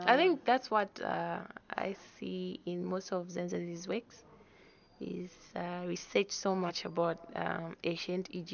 Visual Arts Council office, Lusaka, Zambia - Mulenga talking about her work...
We are with Mulenga Mulenga in the small office of the Visual Arts Council, in front of the computer screen. A lot of coming and going outside the boxed-up office in the entrance to the Henry Tayali Gallery. In these footage recordings, we are going with the artist on an audio journey through Mulenga's prolific work….
The entire recordings are archived at :